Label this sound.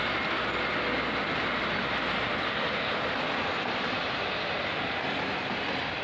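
freight train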